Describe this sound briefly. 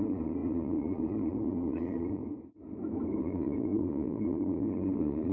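Steady jet engine and airflow noise inside an airliner cabin during the climb after takeoff.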